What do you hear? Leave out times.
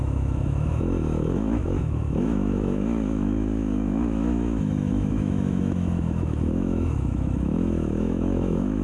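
Dirt bike engine revving up and down continually as the throttle is opened and closed through the turns, loud and close throughout.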